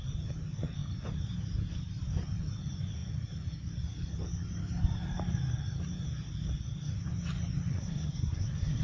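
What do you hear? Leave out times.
Outdoor ambience: a steady low rumble with a faint, steady high-pitched hum and a few scattered small clicks.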